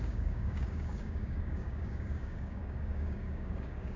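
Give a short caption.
Jeep Meridian SUV driving slowly over a dirt course, heard from inside the cabin: a steady low rumble of engine and tyre noise.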